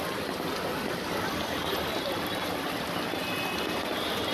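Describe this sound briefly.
Rain and traffic on a flooded street: a steady wash of rain and moving water, with vehicles running through the standing water and scattered drip-like clicks.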